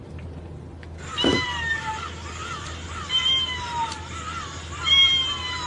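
Cat meowing three times, about a second and a half apart, each meow sliding down in pitch. A short click comes just before the first meow, and a wavering warble follows it.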